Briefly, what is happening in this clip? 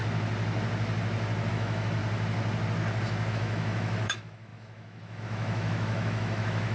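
Steady low machine hum of shop background noise.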